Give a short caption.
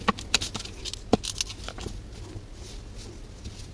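Wooden popsicle sticks being handled, tapped down on a table and cut with scissors: scattered sharp clicks and small cracks over a faint low hum.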